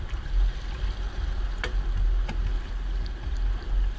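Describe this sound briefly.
Oars of a rowed river raft dipping and splashing in the water, with a few sharp knocks.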